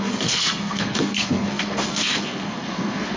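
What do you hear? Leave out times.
Steel brick trowel scraping and clinking against mortar, the mortar board and bricks as a wall is laid.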